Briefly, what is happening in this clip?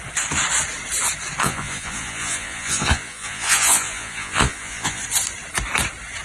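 Paper-craft handling: washi tape pulled off its roll and torn, and stickers peeled and pressed onto journal pages. It comes as faint scattered taps and clicks with a few short rustles.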